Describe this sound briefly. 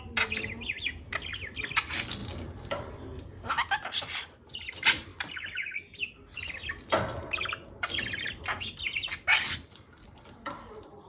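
Budgerigar chattering and warbling.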